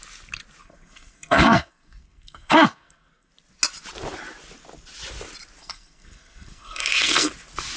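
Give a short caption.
People eating noodle soup: irregular chewing and eating sounds close to the microphone.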